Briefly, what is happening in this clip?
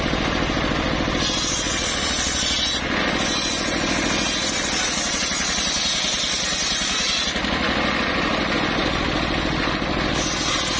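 Engine-driven circular saw bench ripping logs: a steady motor drone under load while the large blade cuts through the wood. The cutting noise changes several times as each piece is fed in and runs through.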